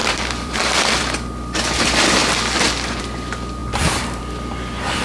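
Bursts of rustling and crinkling as packaging and fabric are handled during unpacking, with a light knock about two and a half seconds in.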